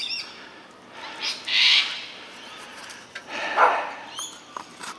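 Several harsh bird squawks and calls, the loudest about two seconds in.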